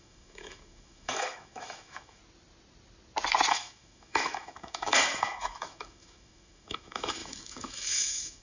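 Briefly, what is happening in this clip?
Plastic toppings containers and a plastic packet being handled and opened over a tray of slime: scattered taps, clicks and crinkling.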